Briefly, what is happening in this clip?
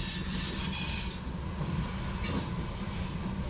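Loaded coke hopper cars of a freight train rolling past, a steady low rumble with wheels clacking over the rail joints.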